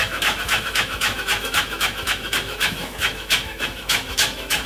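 Kitchen knife rapidly chopping spring onion on a wooden cutting board: quick, even knocks of the blade on the board, about five a second.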